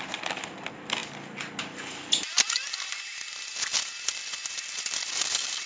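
Paper rustling as a receipt is handled. About two and a half seconds in, the sound changes to plastic bubble wrap crinkling and crackling as it is handled and cut open with scissors, with one sharp click.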